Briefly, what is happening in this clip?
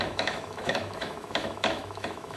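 Homemade lathe driven by an electric drill, spinning a cue shaft in its roller supports.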